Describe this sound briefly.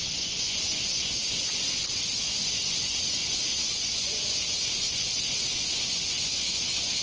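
Chorus of cicadas.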